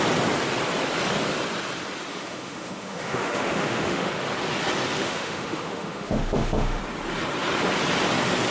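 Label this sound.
rushing noise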